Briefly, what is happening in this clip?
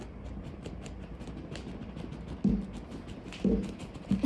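Hands handling a rigid cardboard gift box.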